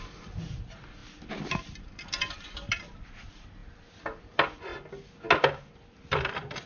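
Naish S25 Jet hydrofoil parts knocking and scraping as a wing is pushed and seated onto the fuselage: a scattered run of short, sharp clicks and knocks, several in quick succession near the end, on a tight, snug fit.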